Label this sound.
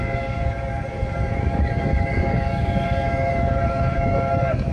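train horn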